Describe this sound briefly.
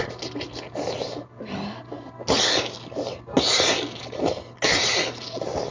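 A person's voice making a run of loud, sudden, breathy bursts close to the microphone, like sneezes or forced exhalations, a dozen or more at irregular intervals.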